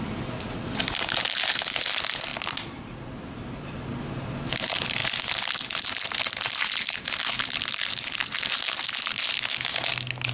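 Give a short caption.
Thin plastic packaging sleeve crinkling as it is unwrapped by hand.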